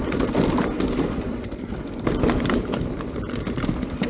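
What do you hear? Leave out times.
Mountain bike riding down a dirt flow trail: tyres rolling over dirt with frequent clicks and clatters from the bike's frame and chain, and wind rumbling on the microphone.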